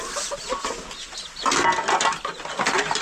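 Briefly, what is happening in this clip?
Chickens clucking, among scattered knocks and rubbing.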